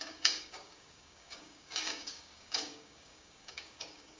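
Crescent wrench clicking and scraping on a nut as it is turned in short strokes, tightening it down; short bursts of metallic clicks come about once a second.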